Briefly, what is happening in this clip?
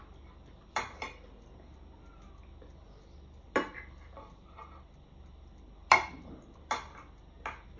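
Metal spoon clinking and scraping against a bowl while scooping rice.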